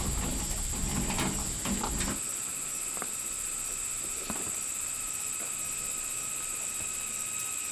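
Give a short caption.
A steady, high-pitched chorus of insects.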